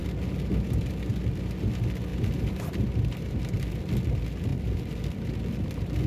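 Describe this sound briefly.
Rain on a moving car and tyres on a wet road, with a steady low rumble of engine and road noise, heard from inside the car.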